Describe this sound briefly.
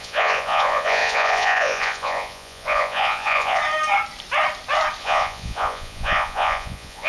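Beagles baying as they run a rabbit's scent.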